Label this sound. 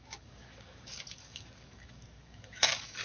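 plastic sheeting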